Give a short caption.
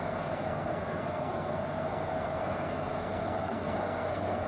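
GBRf Class 60 diesel locomotive's eight-cylinder Mirrlees engine running steadily as it hauls a freight train slowly past, with a steady whining tone over the engine note.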